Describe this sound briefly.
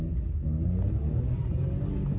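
Citroen C1's 1.0-litre three-cylinder petrol engine heard from inside the cabin, its revs rising and falling in repeated surges as it pulls uphill with the tyres slipping on slush.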